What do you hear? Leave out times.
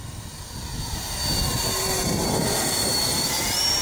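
Whistle-modified 70 mm electric ducted fan of an RC Eurofighter park jet whining in flight as the jet passes back and forth, a steady high whistle.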